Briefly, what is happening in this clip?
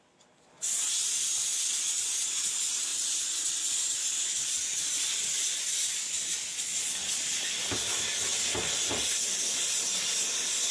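Kärcher SC4 steam cleaner jetting steam from its hand nozzle.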